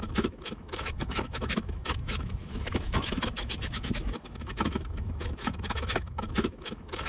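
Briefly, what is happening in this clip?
Socket ratchet clicking in irregular runs of quick clicks, with short pauses between, as bolts are loosened.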